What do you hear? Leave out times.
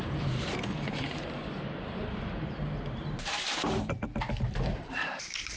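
Wooden planks being handled.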